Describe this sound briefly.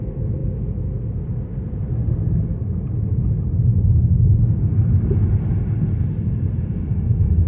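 Steady low rumble of a car driving on a wet, slushy road, heard from inside the cabin, with a few swells of hiss.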